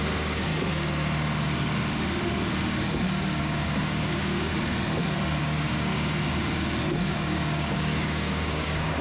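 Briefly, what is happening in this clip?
Putzmeister TK70 trailer concrete pump running steadily through a water pressure test: a diesel engine's steady drone with water splashing and churning in the hopper.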